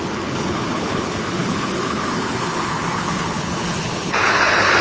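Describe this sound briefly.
Boeing 737-800's CFM56 jet engines running at taxi power as the airliner taxis by, a steady rushing whine with faint held tones.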